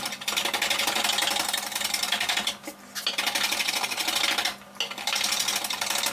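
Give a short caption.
A hand tool, such as a small plane or rasp, is worked along a thin wooden strip in repeated scraping strokes.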